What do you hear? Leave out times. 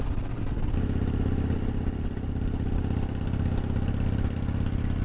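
Harley-Davidson Softail's Evolution V-twin engine running under way.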